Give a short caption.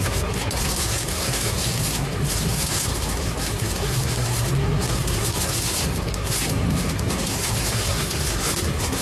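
Rustling and scraping handling noise, irregular and close, over a steady low rumble.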